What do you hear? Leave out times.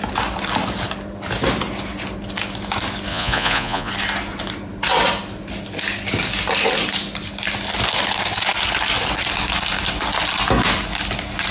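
Small resealable plastic bags of clay crinkling and rustling as fingers handle them and press them into rows in a box, with scattered sharp clicks.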